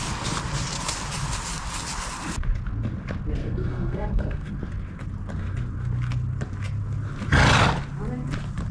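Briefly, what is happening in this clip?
A donkey's hooves clopping on an asphalt road as it is led along, a quick run of light ticks.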